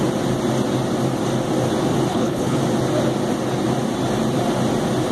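Steady hum of a walk-in cooler's refrigeration unit running, an even machine drone with a low steady tone under it.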